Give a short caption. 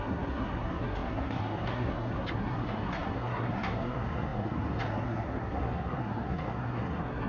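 Steady low rumble of city traffic with a faint constant hum, dotted with small faint clicks.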